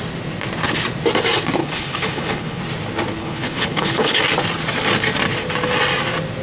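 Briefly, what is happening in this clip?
A small folded paper leaflet being handled, turned over and unfolded: light paper rustles and a scattered few soft ticks and rubs.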